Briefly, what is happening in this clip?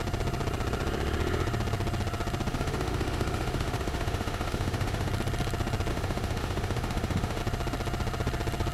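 Motorcycle engine running at low speed in town traffic, heard from a camera mounted on the bike, as a steady low rumble with a thin steady whine over it.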